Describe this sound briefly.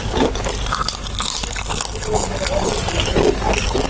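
Close-miked chewing of spicy quail-egg meatballs in sambal: wet mouth sounds with irregular crunching and smacking.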